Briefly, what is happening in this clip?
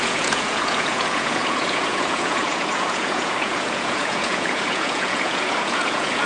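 Steady rush of flowing river water.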